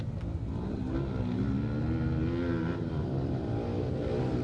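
Motocross bike engines revving on the track, the pitch climbing for about two seconds, dropping near the three-second mark, then climbing again near the end.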